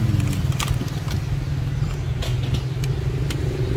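A steady low rumble like a running motor, with several light sharp clicks.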